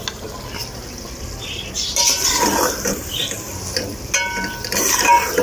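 A metal spoon stirring diced raw potatoes into beef keema in a metal pot, scraping and clinking against the pot, starting about one and a half seconds in, with one sharp ringing clink a little past halfway.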